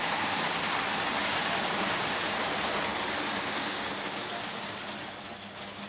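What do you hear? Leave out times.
Vintage Märklin tinplate model train running on its track, a steady rushing clatter of wheels and motor.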